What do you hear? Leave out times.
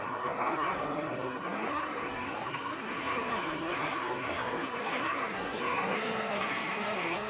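Boeing 777-200ER airliner climbing out overhead after takeoff: loud, steady jet engine noise.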